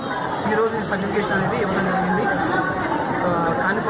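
A man speaking continuously into a bank of press microphones, with chatter from the people around him.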